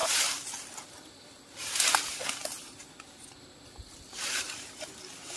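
Rustling and scuffing from hands handling a bamboo trap and the squirrels caught in it among branches and leaves. It comes as about four short bursts, the loudest at the start and about two seconds in.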